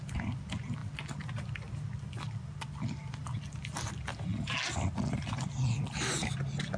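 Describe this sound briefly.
English bulldog licking and chewing homemade dog ice cream off a wooden deck.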